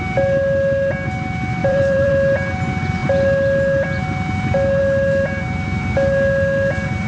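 Level-crossing warning alarm sounding a two-tone chime that switches between a lower and a higher note about every three quarters of a second, over the low rumble of a diesel locomotive hauling passenger coaches through the crossing.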